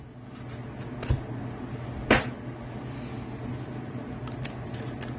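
Trading cards being handled and set down on a table: a few soft taps and clicks, the sharpest about two seconds in, over a steady low hum.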